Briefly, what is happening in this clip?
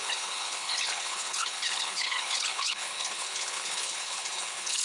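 Fret levelling on an electric guitar neck: a long sanding beam rubbed back and forth along the metal fret tops, making long, high-pitched scraping strokes with squeaks. In the first part there are scattered squeaks and small clicks as the fret tops are being marked with a paint marker.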